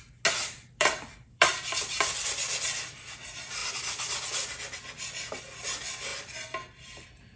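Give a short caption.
Metal bench scraper scraping pie dough loose from the countertop while the dough is rolled onto a wooden rolling pin.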